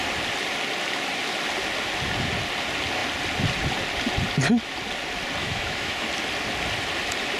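Steady rush of running stream water, with one brief louder sound about four and a half seconds in.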